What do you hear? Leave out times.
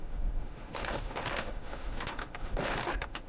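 Air filter element scraping and bumping against the plastic air cleaner housing of a John Deere four-wheel-drive tractor as it is worked into place, in several rough bursts over a low steady rumble.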